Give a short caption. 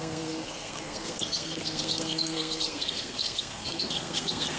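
Small songbirds chirping and singing over and over.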